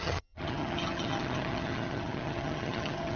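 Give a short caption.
Small gas-powered compactor pounding soil in a trench with rapid, even strokes.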